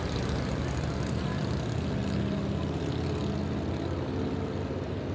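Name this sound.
freight train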